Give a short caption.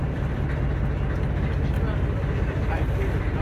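A boat's engine running steadily with a low, even hum.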